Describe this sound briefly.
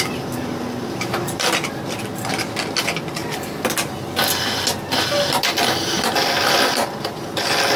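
Light-up fidget spinners whirring as they spin flat on a wooden tabletop, with clicks and knocks as fingers flick and handle them.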